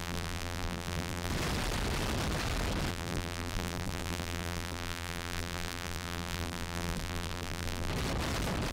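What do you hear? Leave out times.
Typhoon-force wind buffeting the phone's microphone.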